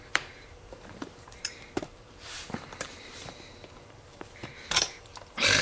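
A broken chisel levering at the spring retaining ring in a disc-detainer padlock's plug: scattered small metal clicks and a short scrape as the tip works against the ring, then a louder rustling clatter near the end as the padlock is shifted in the hand.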